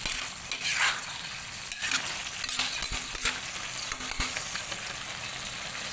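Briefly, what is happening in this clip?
Metal spatula stirring and scraping a saucy mushroom-and-vegetable stir-fry around a sizzling wok: repeated scrapes against the pan over a steady sizzle.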